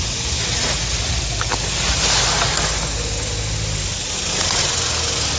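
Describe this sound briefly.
Footsteps through dry grass and weeds, with scattered crunches and clicks.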